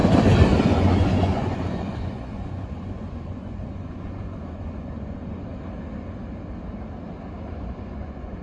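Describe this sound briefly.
Freight train cars, mostly covered hoppers, rolling past close by.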